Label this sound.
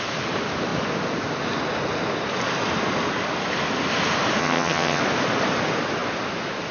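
ocean waves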